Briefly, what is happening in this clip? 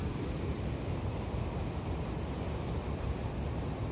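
Overflow water from a lake pouring through the openings of a concrete weir and churning in the pool below: a steady, loud rushing.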